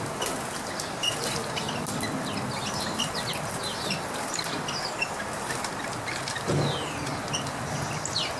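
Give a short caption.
Small garden birds calling with many short, high chirps and twitters, scattered through a steady outdoor background. Sharp clicks come here and there.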